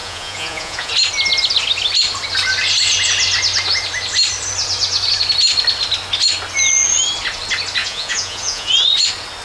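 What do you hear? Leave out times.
Rainforest birdsong: many birds chirping and trilling together.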